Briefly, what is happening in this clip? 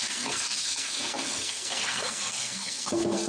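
Tap water running into a carbon steel wok in a stainless steel sink while a bamboo wok brush scrubs the pan's surface.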